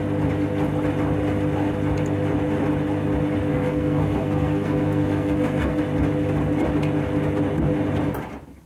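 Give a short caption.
Front-loading washing machine running with its drum turning a wet, tangled load: a steady motor hum with a few steady tones and occasional knocks.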